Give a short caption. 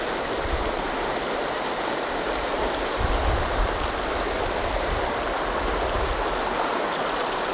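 Small mountain creek running over a shallow rocky bed: a steady rush of moving water.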